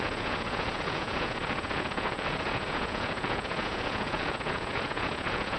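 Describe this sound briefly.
Harsh, steady, loud noise from a Runcam 2 action camera's built-in microphone while it flies on a drone, with a faint steady tone underneath. The noise drowns out the motors and propellers, and the owner wonders whether it is a hardware fault or something a firmware update could fix.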